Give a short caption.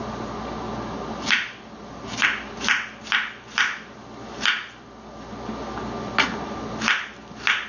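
Kitchen knife slicing a peeled banana into rounds on a bamboo cutting board, each cut ending in a sharp knock of the blade on the wood.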